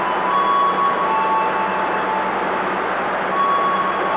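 Passenger train cars rolling slowly out of the station with a steady rumble and a low hum, overlaid by repeated short wheel squeals at several different pitches.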